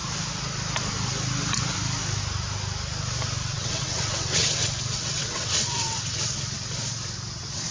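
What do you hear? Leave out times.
Outdoor ambience of a steady low rumble and a steady high hiss, broken by a few sharp crackles of dry leaves.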